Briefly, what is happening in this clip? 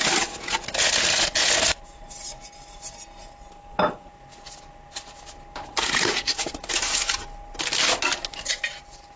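Hands handling and opening small cardboard product boxes: rustling and scraping of cardboard in two longer stretches, with several sharp taps as flaps snap or items are set down.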